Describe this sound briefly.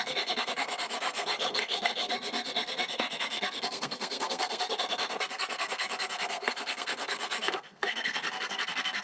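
Hand sanding of the wooden filler blocks and frames of a model ship hull: sandpaper rasping in quick back-and-forth strokes, with a few short pauses.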